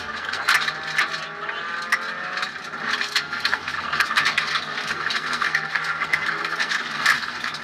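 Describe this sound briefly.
Suzuki Swift 1600 N2 rally car heard from inside the cabin at racing speed. The four-cylinder engine rises in pitch again and again as it is driven hard up through the gears, over constant rattling and clicking from the stripped-out interior.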